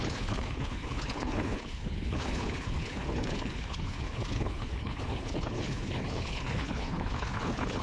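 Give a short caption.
Wind buffeting the microphone of a mountain biker's camera during a fast trail descent, mixed with the tyres and bike rattling over rough ground in many short knocks.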